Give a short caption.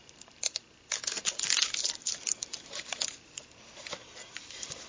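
Plastic dome camera housing and mounting bracket being handled and fitted together: scattered clicks, taps and light knocks.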